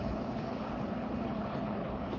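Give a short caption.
Volvo semi-truck's diesel engine running steadily at low revs, heard from inside the cab as the truck moves slowly.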